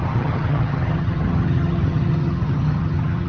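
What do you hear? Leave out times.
Outdoor road traffic: a steady low engine hum under a wash of traffic noise.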